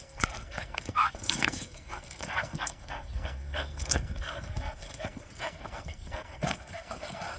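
A young dog moving about close by and panting, with many short clicks and scuffs.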